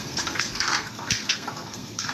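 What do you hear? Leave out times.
Fork dough mixer kneading a large batch of bread dough with ice cubes in a stainless steel bowl: the machine runs steadily under constant irregular slaps and squeaks of the dough.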